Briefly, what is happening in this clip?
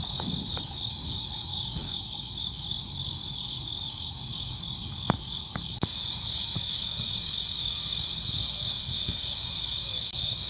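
Crickets chirping in a steady, pulsing chorus at night.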